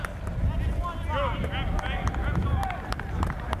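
Outdoor football practice background: faint distant voices calling out over a low steady rumble, with a few faint sharp knocks. A man's loud 'ooh' comes right at the end.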